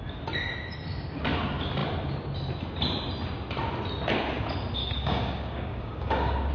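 Badminton rackets striking a shuttlecock in a rally, a sharp hit about once a second, each echoing in a large hall.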